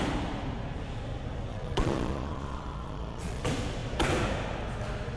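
Hard kicks thudding into a padded kick shield held by a partner: three heavy smacks about two seconds apart, with a lighter hit between the second and third.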